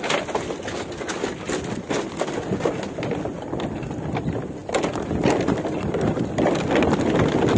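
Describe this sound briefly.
Fat-tyre bicycle rolling over a woven bamboo bridge deck.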